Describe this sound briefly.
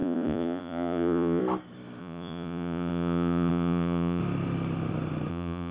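Motorcycle engine accelerating hard.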